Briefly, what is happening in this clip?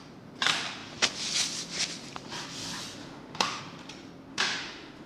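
A clear plastic case is handled and opened: two sharp plastic clicks, with bursts of scraping and rustling from the frosted plastic sleeves inside.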